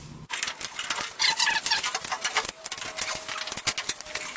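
Wooden popsicle sticks being pried off a fiberglass car door skin and body where they were stuck on with hot-melt glue: a rapid run of clicks and cracks, with squeaky scraping about one and a half seconds in.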